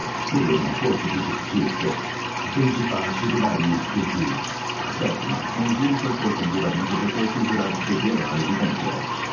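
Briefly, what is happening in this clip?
Aquarium water running and splashing steadily, as from the filter's return pouring into the tank.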